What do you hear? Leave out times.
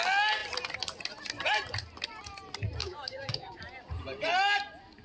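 A man shouting parade-drill commands to a squad.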